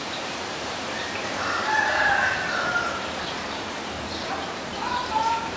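A rooster crowing in the distance: one long call that rises and then falls, about one and a half seconds in, and a shorter call near the end, over a steady background hiss.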